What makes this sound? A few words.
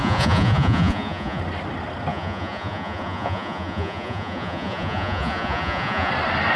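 traffic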